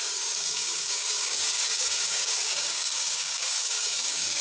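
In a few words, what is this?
frying rice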